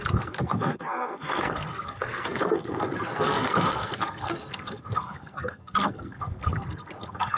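Water trickling and lapping around a small outrigger boat, with a few scattered knocks as a freshly landed trevally is handled in the hull.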